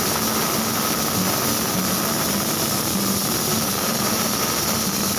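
Pressure cooker whistle: steam jetting out under the weighted vent valve of an aluminium pressure cooker in a loud, steady hiss with a thin whistling tone, releasing the pressure built up inside.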